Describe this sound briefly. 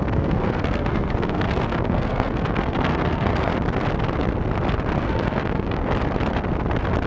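Steady rush of wind on the onboard camera's microphone mixed with the RC model aeroplane's motor running at cruise, without a break.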